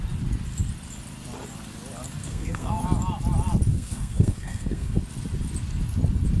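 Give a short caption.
A large flock of domestic pigeons flapping as they take off from and settle on a rooftop, in irregular rough surges. Late on, a man gives a quick run of loud, arching calls to the birds.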